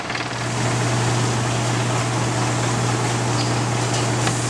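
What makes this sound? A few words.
uncapping machine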